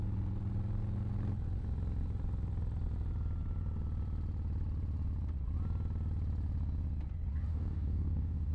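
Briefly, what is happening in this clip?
Harley-Davidson Breakout 117's Milwaukee-Eight 117 V-twin running through Vance & Hines Eliminator 300 slip-on mufflers while the bike is ridden.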